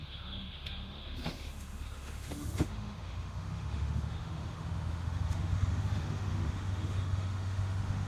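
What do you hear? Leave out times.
IC CE300 school bus's DT466E diesel engine running as the bus drives, heard from inside the cab, with scattered small rattles and clicks.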